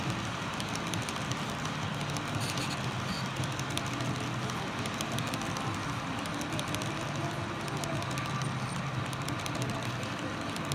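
Model train cars rolling past close by: a steady rolling rumble with a rapid stream of small clicks from the wheels on the track.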